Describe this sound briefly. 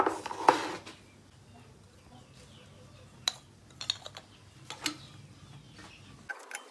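Scattered clicks, taps and clinks of hands working on small compressor parts: an air hose and push-fit fitting, a pressure switch and its wiring.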